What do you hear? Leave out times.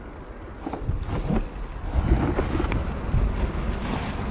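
Mountain bike rolling down a rough forest trail: wind buffeting the microphone, tyre noise and scattered rattles and clicks from the bike.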